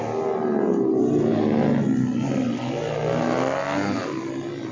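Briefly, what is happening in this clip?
Several small road-race motorcycles revving hard on a practice circuit, their engine notes overlapping and rising and falling in pitch as they accelerate out of the corners.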